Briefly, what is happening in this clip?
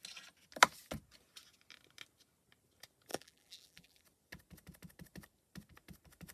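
Hard plastic clicks and taps from stamping with a MISTI stamping tool.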